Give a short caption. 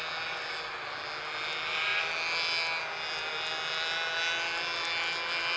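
Several vintage snowmobile engines running together, a steady mechanical drone of many overlapping pitches that drift slowly up and down.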